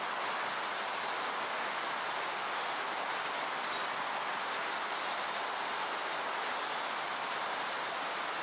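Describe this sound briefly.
Evening insect chorus: a steady high-pitched buzz.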